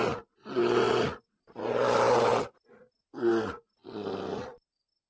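A bear roaring: five rough roars in a row, the third one the longest.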